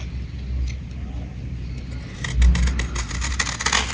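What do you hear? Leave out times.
A small serrated knife scraping a dried, flaking crust off a flat fibrous pad, in two bouts of crackly scraping with the flakes breaking away.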